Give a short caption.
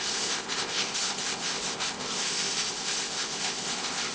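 Wire-feed MIG welder arc crackling and sizzling as a bead is run on square steel tubing.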